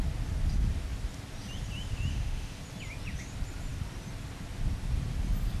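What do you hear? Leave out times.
Outdoor pond ambience.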